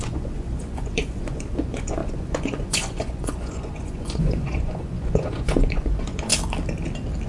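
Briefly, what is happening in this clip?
Close-miked eating of soft sponge cake and cream: wet chewing, lip smacks and swallows, with many scattered sharp clicks.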